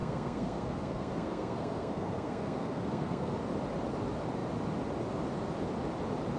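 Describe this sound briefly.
Steady rushing of a whitewater mountain river close by, an even roar with no change.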